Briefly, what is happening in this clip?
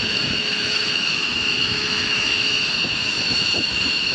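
F-15E Strike Eagle's jet engines running at low power on the ground.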